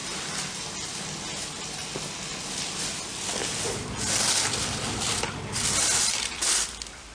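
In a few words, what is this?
broom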